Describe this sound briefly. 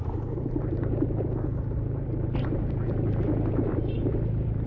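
Motorcycle engine running steadily while riding over a rough, rocky dirt track, with wind and tyre noise and small knocks from the stones.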